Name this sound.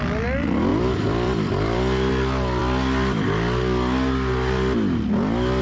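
ATV engine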